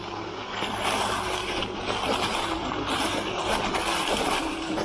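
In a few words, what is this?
e-bike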